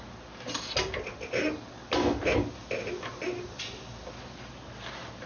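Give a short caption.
Hammer blows: a few scattered knocks.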